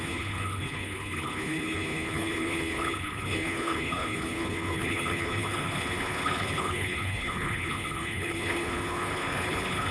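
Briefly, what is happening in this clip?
Dirt bike engine under way, its pitch climbing and dropping back again and again as the rider works the throttle.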